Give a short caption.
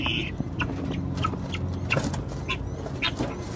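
Domestic fowl in a cage clucking, a scattered run of short sharp clucks and calls.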